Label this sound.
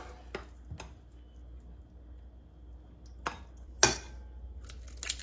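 kitchen utensils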